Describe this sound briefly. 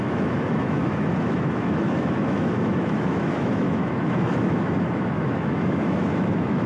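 Steady rush of a motorbike being ridden at speed, its engine and road noise mixed with wind on the microphone.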